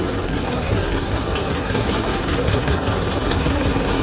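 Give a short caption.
A crane's engine running steadily as it hoists a submerged car on its cable.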